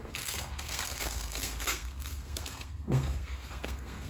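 Crinkling and crackling of a grip wrap being pulled and wound around a fishing rod handle, with several sharper crackles and a light knock about three seconds in.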